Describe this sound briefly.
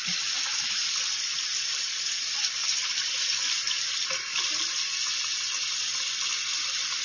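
Bathroom sink tap running steadily into the basin, with a toilet brush being scrubbed around the wet sink under the stream.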